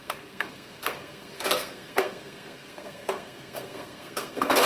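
Plastic prismatic diffuser lens being fitted onto a metal fluorescent light fixture: a series of sharp plastic clicks and knocks as it is pushed into place, the loudest cluster near the end.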